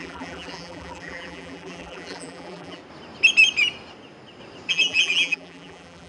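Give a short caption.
Bird calls.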